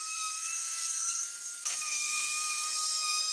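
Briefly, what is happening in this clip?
Electric router with an edge guide running at full speed and cutting a groove into a pine panel: a steady high-pitched whine with the hiss of the cut, which jumps abruptly a few times.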